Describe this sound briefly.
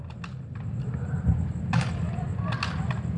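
Spring-powered Skyma SM1003C AK-47 airsoft rifle firing BBs at bottle-and-can targets.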